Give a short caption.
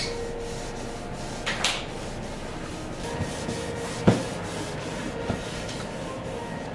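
A cloth rubbing over the top of a wooden box, with a few short swishes and light knocks and clicks.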